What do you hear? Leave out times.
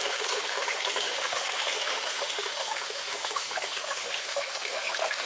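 Water pouring in thin streams from a clay fountain spout into a shallow pond, a steady splashing trickle.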